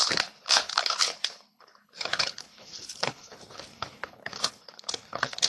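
Clear plastic blister packaging crinkling and crackling as it is squeezed and bent in the hands: a run of irregular sharp clicks and crackles, with a brief lull about two seconds in.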